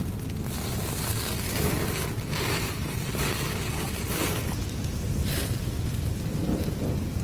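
Wood fire crackling, with meat on skewers sizzling and hissing over the flames; the crackles and hiss come in louder bursts from about one to five seconds in.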